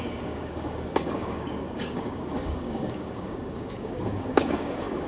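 Tennis balls struck by rackets and bouncing on a hard court during a warm-up rally: about five sharp pops, the loudest about a second in and near the end, over a steady murmur of the arena.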